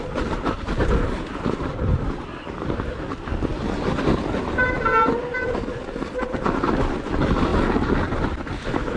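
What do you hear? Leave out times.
Electric mountain bike riding over snow: tyres crunching and the bike rattling and knocking in a continuous noisy rumble.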